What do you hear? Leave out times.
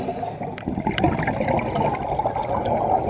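Scuba diver breathing through a regulator underwater.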